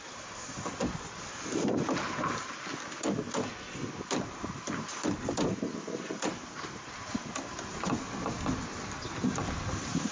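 Irregular sharp clicks and knocks as plastic-coated Erector pipes, plastic joints and a cable tie are handled and adjusted, some in quick pairs, over faint rustling.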